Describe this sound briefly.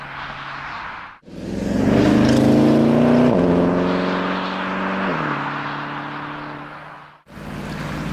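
2017 Porsche Panamera Turbo's 4.0-litre twin-turbo V8 heard in several short takes that cut off abruptly, mostly running steadily with tyre and road noise.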